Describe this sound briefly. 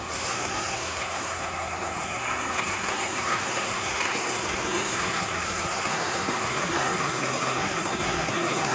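1999 Dodge Ram 2500's 5.9 L Cummins inline-six turbo-diesel idling steadily.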